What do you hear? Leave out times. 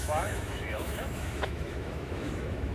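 Covered hopper cars rolling slowly past, with steel wheels on rail giving a steady low rumble and scattered clicks and knocks.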